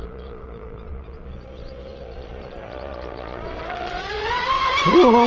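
Traxxas M41 radio-controlled speed boat's electric motor whining at speed on a 6S battery. The whine rises in pitch and grows loud over the last few seconds as the boat comes close, its pitch wavering quickly near the end.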